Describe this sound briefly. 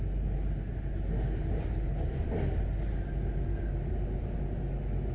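Paris Métro MP05 rubber-tyred train running through a tunnel, heard from inside at the front: a steady rumble with a faint motor whine.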